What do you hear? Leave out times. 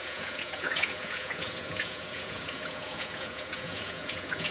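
Kitchen tap running as hands are washed under it.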